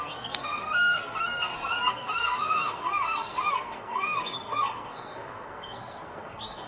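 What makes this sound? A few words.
gull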